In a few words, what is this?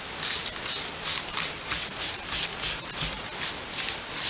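paper rubbing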